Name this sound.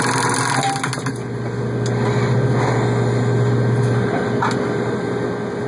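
sewing machine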